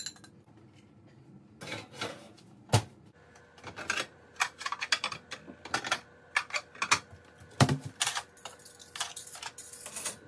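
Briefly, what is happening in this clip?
Casserole-making clatter: a utensil clinking and scraping against a ceramic baking dish and bowls.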